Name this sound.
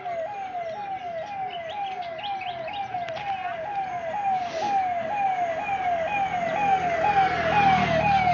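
siren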